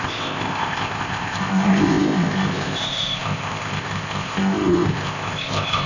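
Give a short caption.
JCB backhoe loader's diesel engine running steadily under working load, its pitch rising and falling as the loader is worked, with a few short steady tones mixed in.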